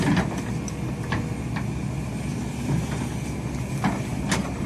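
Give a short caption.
Hidromek 300 excavator's diesel engine running steadily as it digs.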